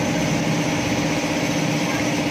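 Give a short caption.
High-pressure water jet from a car-wash pressure washer spraying a van's wheels and underbody, a steady hiss of spray.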